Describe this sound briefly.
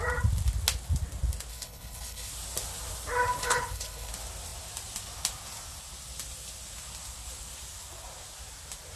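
Pork souvlaki skewers grilling over a charcoal fire, with many sharp crackles and pops from the coals and dripping fat.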